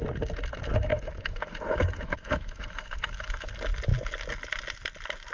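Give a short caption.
Water gurgling and bubbling heard underwater as a spearfisher swims with a torch.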